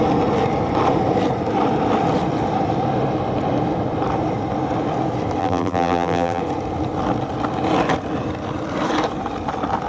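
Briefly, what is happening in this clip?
Skateboard wheels rolling over pavement: a steady rumble with sharp clacks now and then as the wheels hit cracks and bumps.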